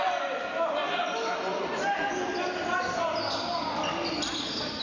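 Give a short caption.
Basketball game in a gymnasium, echoing in the hall: players' and coaches' voices calling over one another, with the ball bouncing on the court.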